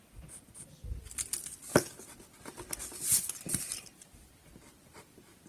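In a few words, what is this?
pencil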